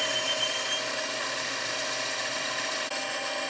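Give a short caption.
Harbor Freight 7x10 mini lathe running with its change-gear cover off, its motor and gears giving a steady whine of several held tones while a boring bar cuts into a PVC pipe.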